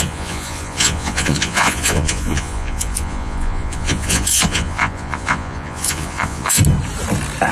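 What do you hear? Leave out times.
Socket ratchet clicking in uneven runs as the 15 mm nut on a wiper arm is wound down and tightened.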